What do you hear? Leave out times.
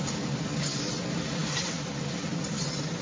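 Chicken, pork and okra sizzling in a wok as a spatula stir-fries them, with steady frying hiss and scattered clicks and scrapes of the spatula against the pan.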